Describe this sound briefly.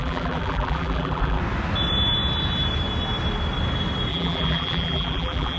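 Steady road traffic noise from cars, scooters and auto-rickshaws on a busy multi-lane road, with vehicle horns honking.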